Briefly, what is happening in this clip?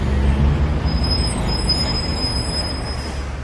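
City traffic ambience.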